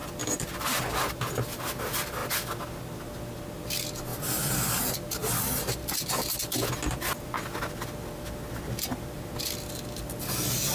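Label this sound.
utility knife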